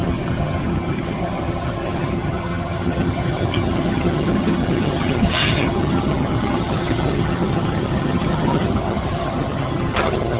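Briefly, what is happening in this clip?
Excavator's diesel engine running steadily at working load, a continuous drone. Four sharp clanks are spread through, one of them ringing briefly.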